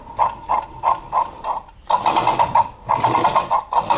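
The mechanical chuffing device in a 1977 Hornby R150 B12 tender: a tab on a plastic tender wheel plucks a small plastic piece as the wheel turns, giving a half-realistic chuffing as the tender is rolled by hand. The clicks come about three a second at first; from about two seconds in they come in faster bursts of rapid clicking.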